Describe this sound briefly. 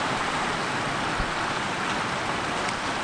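Steady rushing of flowing river water.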